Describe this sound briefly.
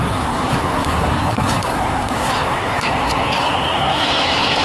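Small twig fire burning in a Rocket King stick stove.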